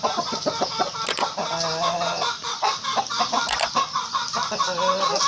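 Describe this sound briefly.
A flock of free-range village chickens clucking continuously.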